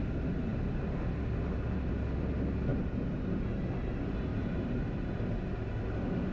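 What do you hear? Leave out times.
Unimog U 1400 diesel engine running steadily under load while pushing a front snowplow through snow, with the steady rush of the plowing underneath.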